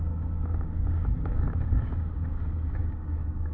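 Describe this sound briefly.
Steady low rumble of engine and tyre noise inside a moving car's cabin, with faint ticks and rattles over it.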